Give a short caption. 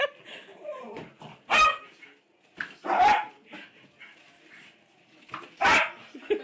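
Small dog barking at a balloon it is trying to reach and pop.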